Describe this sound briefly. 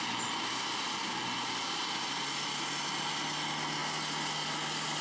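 Toyota Hilux pickup's engine held at high revs under load while its tyres spin in mud, clawing up a riverbank. The revs stay steady, dipping briefly a few times.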